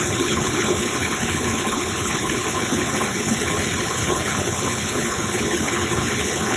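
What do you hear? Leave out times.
A tap's stream of water pouring into a tub of standing water.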